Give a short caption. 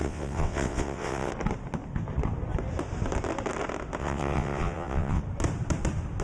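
Aerial fireworks shells bursting in rapid, irregular succession, a dense string of booms.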